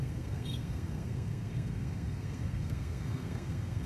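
Steady, dense rumble of heavy rush-hour motorbike and scooter traffic passing close by.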